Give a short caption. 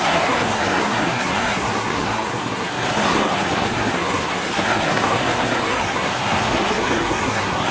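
Wind-driven waves on a wide reservoir washing onto a stone shoreline, heard as a steady rush mixed with wind on the microphone.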